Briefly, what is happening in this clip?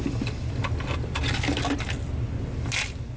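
Light clicks and rattles of small hard objects being handled, typical of a plastic tackle box and loose treble hooks being sorted.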